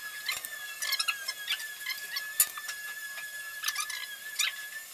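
Clicks and scrapes of a steel fish tape being handled and worked through PVC conduit, over a steady high-pitched whine.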